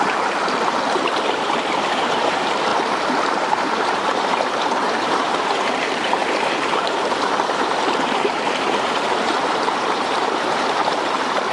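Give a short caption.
Shallow rocky stream running steadily, with an even rush of water over stones.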